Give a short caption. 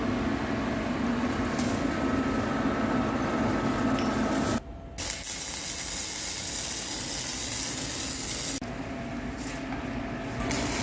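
MIG welding arc: a steady crackling hiss as wire-feed welds are run on the steel bucket, broken by a few abrupt cuts where the sound briefly changes.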